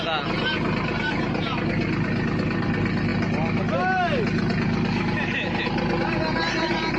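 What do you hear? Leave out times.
A boat's engine running steadily, with men's voices talking over it now and then.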